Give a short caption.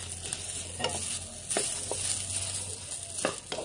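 Split chickpea lentils (chana dal) frying in oil in a metal wok: the lentils click and scrape as they are stirred with a wooden spatula, and a steady sizzle builds.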